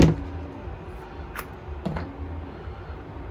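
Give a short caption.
Scattered light clicks and taps of brass quick-connect fittings and a plastic pressure washer gun being picked up and handled on a cutting mat.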